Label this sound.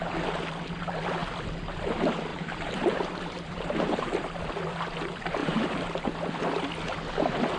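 water splashing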